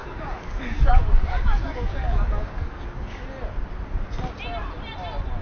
Sullivan House Alternative High School, Southside
Sullivan House Alternative School, Field, Basketball, Hopscotch, High School, Kids, Playing, South Side, Chicago
Illinois, United States of America